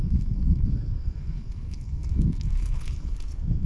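Wind buffeting the microphone with an irregular low rumble, with a few faint ticks and a short low thump just before the end as the fishing rod is swept back to set the hook.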